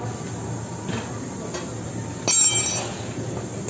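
A short, loud, high-pitched squeal about two and a half seconds in, lasting about half a second, over steady background noise.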